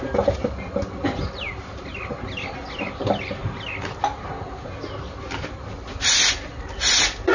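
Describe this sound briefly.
Bottle gourd leaves being torn and snapped off their stalks by hand.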